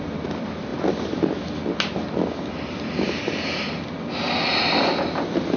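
Body and clothing shifting on a padded chiropractic table as a patient is set up lying on her side, with a sharp click about two seconds in, a breathy hiss for about a second, and a sharp crack near the end from a side-lying low-back chiropractic adjustment.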